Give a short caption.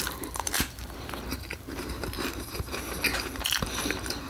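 Close-miked crunching and chewing of an open-faced sandwich on toasted bread topped with cucumber slices. Crisp crunches come one after another.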